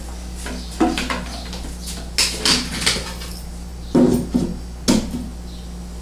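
Light knocks and clatters of particleboard cabinet panels being handled and set in place, the sharpest about three and a half and four and a half seconds in, over a faint steady low hum.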